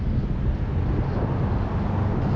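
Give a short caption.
Wind rumbling steadily over the microphone of a camera riding on a moving bicycle.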